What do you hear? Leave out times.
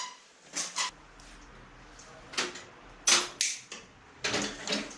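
Irregular clicks, knocks and clatter of hands at work.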